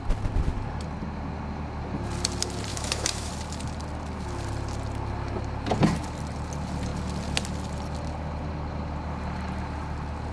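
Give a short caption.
Compact track loader's diesel engine running steadily, with several sharp knocks and cracks as its bucket pushes into ice-laden fallen branches.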